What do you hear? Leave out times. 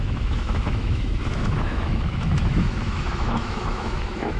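Mountain bike riding down a dirt trail: wind buffeting the camera microphone, tyres rolling over dirt and rocks, and the bike rattling with frequent knocks over bumps.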